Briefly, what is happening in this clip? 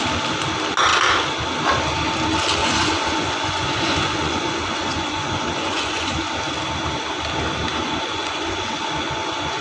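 Chicken manchurian gravy cooking over high heat in a frying pan.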